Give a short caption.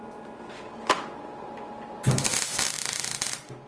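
Belt grinder running with a small steel sword pommel held against the belt.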